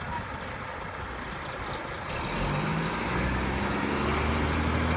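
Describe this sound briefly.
1994 Kenworth T800 truck tractor's diesel engine idling steadily, heard up close under the open hood.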